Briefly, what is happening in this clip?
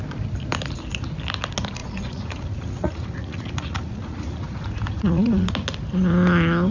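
Several cats crunching dry kibble from a metal tray, with many small sharp clicks.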